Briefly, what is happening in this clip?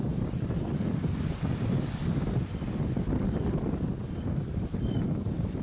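Wind buffeting the microphone in a steady low rumble, over small waves lapping at the water's edge.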